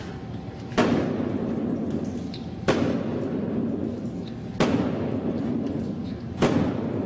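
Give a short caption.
Sledgehammer blows pounding a laminated security glass pane (Labov Level 3 one-way glass).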